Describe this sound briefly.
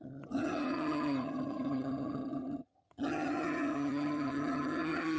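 Wild boar calling.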